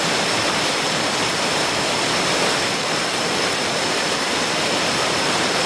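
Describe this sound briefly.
Steady rushing of a forest stream, with a thin, steady high-pitched whine over it.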